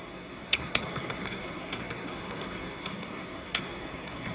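Computer keyboard keys tapped about six times at uneven intervals, as text is deleted and typed in a code editor, over a faint steady hum.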